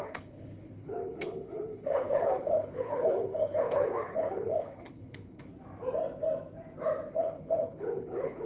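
Two young puppies making short, repeated cries in irregular runs, with a few sharp clicks among them.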